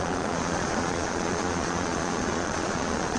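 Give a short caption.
Heavy rain and fast-flowing floodwater rushing and churning, a steady, even hiss.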